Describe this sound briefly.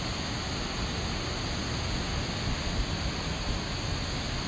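Ban Gioc waterfall's multi-tiered cascade crashing into the river close by: a steady, loud rush of falling water.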